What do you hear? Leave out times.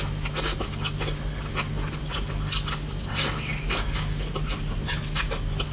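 A person slurping and chewing noodles.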